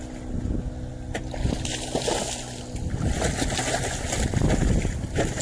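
Water sloshing and lapping against a small wooden boat at sea, with some wind.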